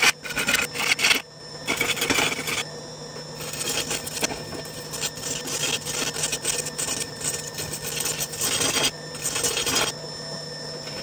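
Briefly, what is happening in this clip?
Wood lathe running while a turning gouge cuts a spinning burl-and-resin urn blank: a continuous rasping, scraping cut over the steady hum of the lathe.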